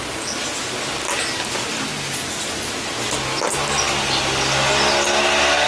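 Two sharp clicks as a plastic lighter and the paracord band are handled and the lighter is set down on a bamboo mat, the second click about three and a half seconds in. Then a motor engine hum swells steadily louder over the last two seconds and is the loudest sound by the end.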